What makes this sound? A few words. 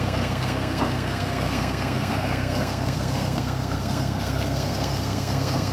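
forage harvester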